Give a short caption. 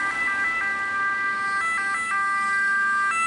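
Renault Master ambulance's siren sounding in steady alternating two-tone steps as it passes.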